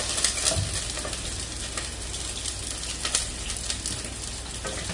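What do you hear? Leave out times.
Chopped onion frying in hot cooking oil, sizzling, with clicks and scrapes of a spatula stirring the pan.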